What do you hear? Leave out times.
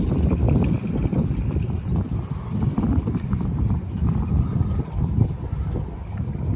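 Uneven low rumble of outdoor ambience beside a moored yacht.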